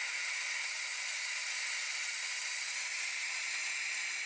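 Pneumatic vacuum brake bleeder hissing steadily as compressed air runs through it, sucking brake fluid and air out through the caliper's bleeder to bleed the brake lines. The hiss cuts off suddenly near the end.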